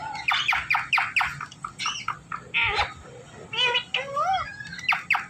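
Indian ringneck parrots calling: quick runs of short, sharp squawks at about five a second, mixed with rising-and-falling chirps.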